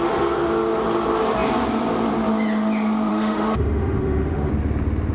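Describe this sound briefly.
Yamaha WR450 supermoto's single-cylinder four-stroke engine running as it rides through a concrete drainage tunnel.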